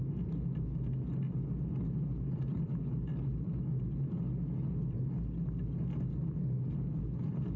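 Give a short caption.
Steady low rumble of a bicycle riding along a wet asphalt road, heard through the bike-mounted camera: tyre and wind noise, with a few faint clicks.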